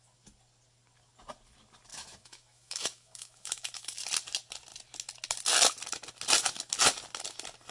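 A foil Magic: The Gathering booster pack wrapper being torn open and crinkled by hand: a run of irregular rips and crackles, loudest about two and a half seconds in and again around five and a half to six and a half seconds in.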